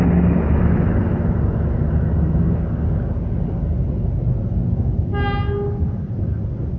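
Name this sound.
train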